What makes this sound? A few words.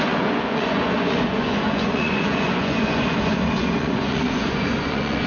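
jet aircraft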